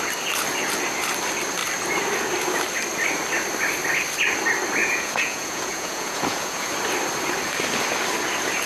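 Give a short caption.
Forest ambience: a steady high whine under many quick chirps.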